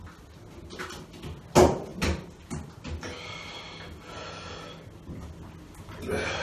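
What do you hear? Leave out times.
Wet, squelching sounds of thick cake batter and Angel Delight being smeared by hand over the body.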